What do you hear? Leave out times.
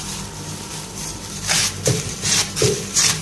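Plastic-gloved hand kneading wet roti dough in a bowl.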